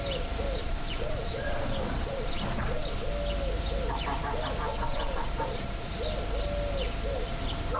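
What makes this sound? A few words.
dove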